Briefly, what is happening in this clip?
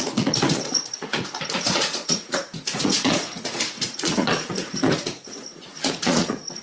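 A cat's paws pattering and claws scrabbling on a painted wooden floor and a woven mat as it darts and pounces after a spot of light.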